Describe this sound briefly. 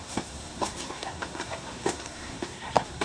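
Domestic hens clucking softly, with many small sharp clicks and scratches from birds moving on gravel.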